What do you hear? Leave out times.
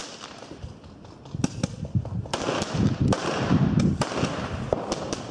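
A 200-shot comet tube firework firing in quick succession.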